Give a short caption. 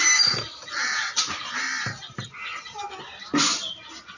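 Crows cawing repeatedly, a string of short harsh calls, mixed with sharp clicks and smacks of rice being mixed by hand on a steel plate and chewed.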